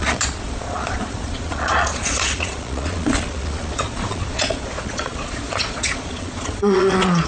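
A person chewing a mouthful of mac and cheese topped with hot Cheetos, mouth closed: faint chewing with small, scattered clicks and smacks.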